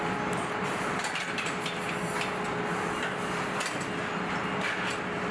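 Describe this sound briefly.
Car assembly-line noise: a steady machinery hum with a constant thin tone, and scattered light clicks and knocks as parts and tools are handled.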